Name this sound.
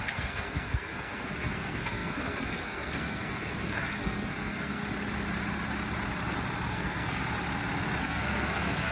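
backup alarm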